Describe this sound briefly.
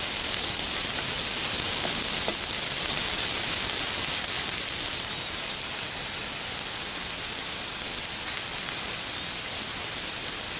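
Cooking oil sizzling in a large aluminium karai: first fish pieces frying with a crackly hiss and small pops.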